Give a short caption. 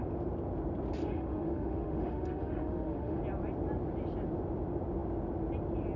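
Jet airliner's engine and airflow noise heard inside the cabin.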